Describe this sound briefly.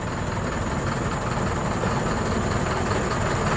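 A motor vehicle's engine idling steadily, with a constant high whine over it.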